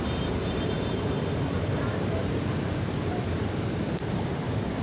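Steady outdoor noise of wind buffeting the microphone, over a city background hum, with a single sharp click about four seconds in.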